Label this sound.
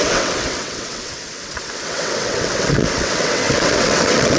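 ocean waves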